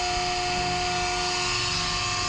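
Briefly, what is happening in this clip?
Scrap metal being handled and sorted by hand: scattered knocks and clanks over a steady machine hum.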